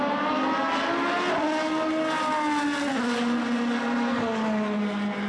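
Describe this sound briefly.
Vanwall Vandervell 680 hypercar's naturally aspirated Gibson 4.5-litre V8 at racing speed, its note climbing and dropping in steps through gear changes as it brakes and accelerates.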